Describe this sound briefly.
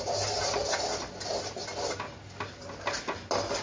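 Spoon scraping and knocking in a pan as a thick coconut-jaggery candy mixture is stirred. The scrapes and knocks come irregularly.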